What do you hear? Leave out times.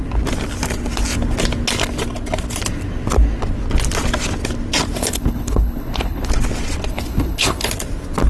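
Trading-card packs being torn open by hand: quiet, irregular ripping and crinkling of the wrappers, with cards being handled.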